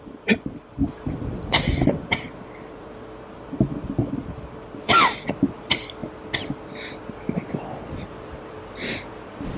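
A young man's voice, acting a distressed character, making non-speech crying sounds: irregular sniffles, shaky breaths and cough-like sobs. The loudest comes about halfway through, a sob that falls in pitch.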